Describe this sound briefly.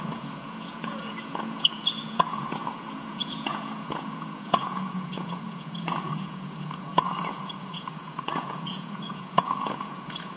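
Tennis rally on a hard court.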